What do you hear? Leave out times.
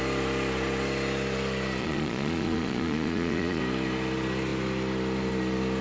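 A 2011 Kawasaki Ninja ZX-6R's 599 cc inline-four engine idling steadily through an aftermarket M4 exhaust.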